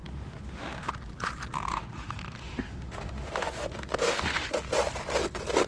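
Snow crunching in a series of irregular crunches, a short run about half a second in and a louder run from about three and a half seconds in.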